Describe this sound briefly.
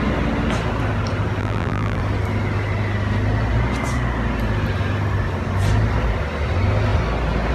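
Stick of chalk drawn across a concrete floor, a faint scratching over a steady low background rumble, with a few light ticks.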